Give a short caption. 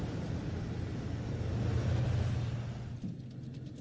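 Tracked BMP infantry fighting vehicles driving over open ground.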